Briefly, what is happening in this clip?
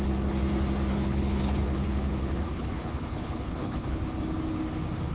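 Mercedes-Benz Citaro O530 LE bus's 12-litre OM457hLA inline-six diesel, heard from inside the cabin, pulling hard under kickdown acceleration. Its drone jumps to a new note several times as the ZF Ecolife automatic changes gear.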